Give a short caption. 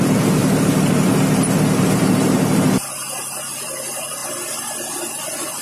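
Diesel bus engine and road noise heard from inside the cabin of a moving MSRTC bus.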